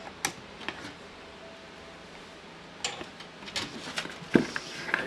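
Scattered clicks and knocks of SATA cables and their plastic connectors being handled against a steel PC case, sparse at first and busier from about three and a half seconds in, the loudest knock near the end.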